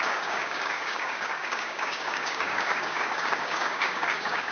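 Audience applauding at the end of a talk: steady clapping from many hands.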